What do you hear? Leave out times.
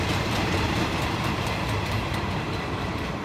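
GEK-class diesel-electric locomotive passing.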